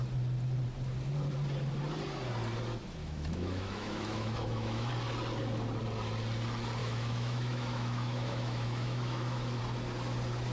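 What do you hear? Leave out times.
Toyota Land Cruiser 80's engine pulling at steady low revs while crawling through a boggy forest rut.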